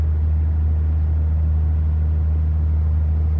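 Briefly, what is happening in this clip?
A car driving steadily at road speed, heard from inside the cabin: a constant low drone of engine and road noise that does not change.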